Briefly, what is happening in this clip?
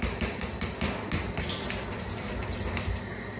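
Metal spoon clicking against a white mixing bowl while stirring a thick dumpling batter of flour, milk and egg.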